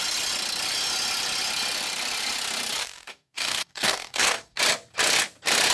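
Masonry drill with a hollow, vacuum-attached bit boring a half-inch hole into a concrete foundation wall, running steadily for about three and a half seconds. Then an impact wrench drives a 4.5-inch concrete screw anchor in about six short bursts, the last one the longest.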